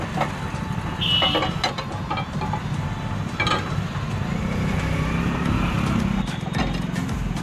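Metal frying pans knocking a few times against the steel gas stove as they are set on the burners and lifted, over a steady low rumble that grows louder in the second half.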